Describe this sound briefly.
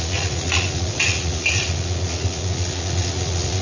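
Fried rice sizzling in a large black wok while a metal spatula stirs, tosses and scrapes it, in runs of scraping strokes and clinks against the wok with short pauses between. A steady low hum runs underneath throughout.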